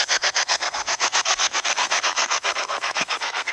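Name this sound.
rain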